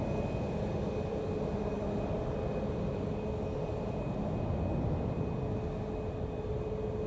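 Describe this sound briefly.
Boeing 737 MAX 8's CFM LEAP-1B jet engines running at low taxi thrust: a steady jet whine over a low rumble.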